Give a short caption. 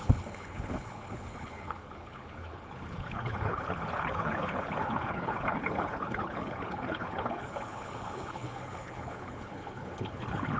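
Underwater scuba breathing.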